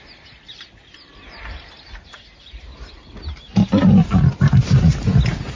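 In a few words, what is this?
lion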